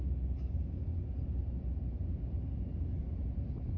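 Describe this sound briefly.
Steady low rumble of road and engine noise inside a moving vehicle's cabin.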